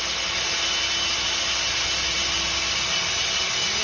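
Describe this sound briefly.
Stand-mounted electric diamond core drill running steadily, its water-cooled core bit grinding into a concrete slab: an even grinding hiss with a faint steady high tone.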